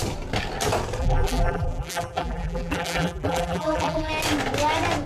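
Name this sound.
spinning top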